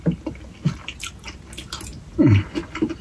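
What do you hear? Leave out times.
A person chewing food close to the microphone, with small wet clicks and smacks of the mouth.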